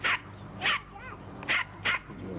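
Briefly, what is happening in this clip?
Plummer terrier yapping.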